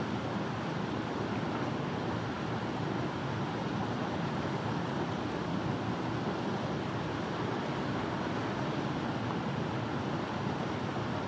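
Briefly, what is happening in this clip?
Steady, even rushing outdoor background noise with no distinct events and no animal calls.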